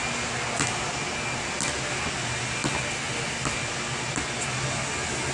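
A basketball bouncing on an outdoor asphalt court, sharp knocks about once a second, loudest about two seconds in and fainter after, over a steady low hum.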